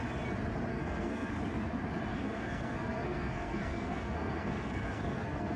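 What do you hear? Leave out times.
Freight train's autorack cars rolling past: a steady, even noise of wheels on rail that does not let up.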